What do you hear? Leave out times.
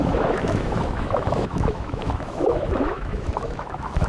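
Kayak paddle strokes: the blades dipping and splashing in lake water over and over in an uneven rhythm.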